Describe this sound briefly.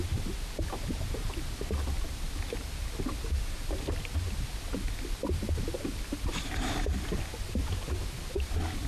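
Small waves lapping and slapping irregularly against the hull of an anchored Yamaha WaveRunner jet ski, over a steady low rumble.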